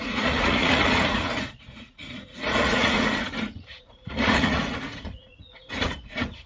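Empty 1000-litre IBC tank on its pallet base being shoved across concrete: three long scraping drags, then a few short knocks near the end.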